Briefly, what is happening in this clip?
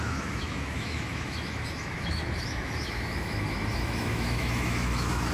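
Outdoor riverside ambience.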